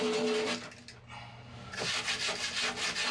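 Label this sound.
scraping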